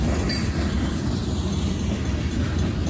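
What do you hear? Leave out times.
Freight train of covered hopper cars and tank cars rolling through a road grade crossing: a steady, loud rumble of steel wheels on the rails, clattering over the crossing.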